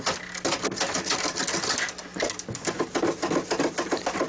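A knife knocking off the inside of the nodes on split bamboo cane strips: rapid light clicks and scrapes, several a second, with one sharper knock about two and a half seconds in.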